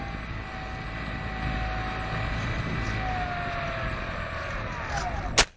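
Wind rushing over the microphone of a keychain camera carried on a 70 cm Lazy Bee RC model plane as it flies low, with a faint whine that wavers in pitch. Near the end there is one sharp thud as the plane hits the grass, and the rushing stops.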